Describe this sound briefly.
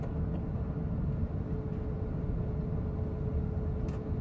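Airbus A380 cabin noise during taxi: a steady low rumble of the engines at taxi power and the rolling aircraft, with a faint steady hum.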